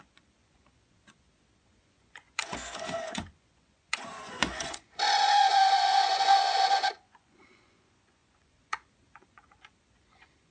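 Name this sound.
cassette deck motor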